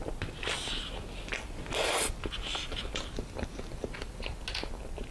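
Close-miked mouth sounds of eating soft whipped-cream layer cake: wet chewing and smacking with scattered sharp clicks. The longest, loudest wet noise comes about two seconds in.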